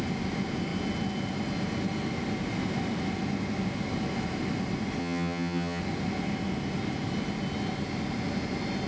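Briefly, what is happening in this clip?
Steady cabin noise in the forward cabin of a Boeing 767-300 airliner descending on approach: a low, even rumble of engines and airflow with faint steady whining tones over it.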